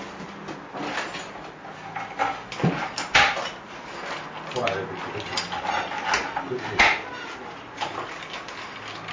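Spoon stirring vegetables in a pot on the stove, scraping and clattering against the pot in quick irregular clicks, with two louder knocks about three and seven seconds in.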